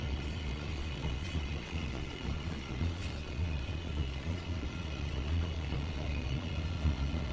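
Steady rumble and rattle inside a steam locomotive's cab as it coasts with the regulator almost shut, the wheels running on the rails.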